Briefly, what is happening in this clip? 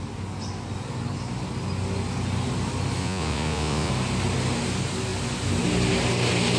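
A motor vehicle's engine humming steadily and growing louder as it approaches.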